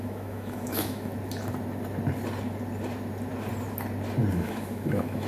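Someone chewing a juicy ripe apricot: scattered soft wet smacks and squishes, over a steady low hum.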